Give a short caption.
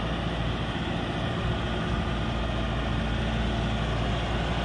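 JCB 530-70 telehandler's diesel engine running steadily.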